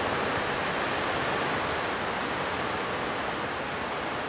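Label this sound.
rain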